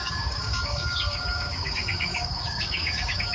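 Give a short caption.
Insects droning steadily in two continuous high tones.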